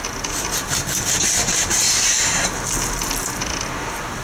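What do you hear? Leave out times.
Kitchen knife slicing through a raw wild pink salmon fillet, making rasping strokes in two spells.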